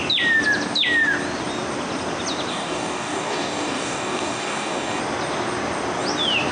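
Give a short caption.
Male northern cardinal singing.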